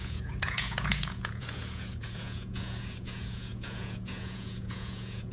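Rust-Oleum aerosol spray paint can spraying paint in a run of short hissing bursts, with brief breaks roughly every half second to a second.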